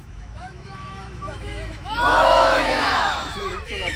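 A busload of schoolchildren shouting together in one loud group shout about two seconds in, after a moment of scattered chatter. A low steady rumble from the bus runs underneath.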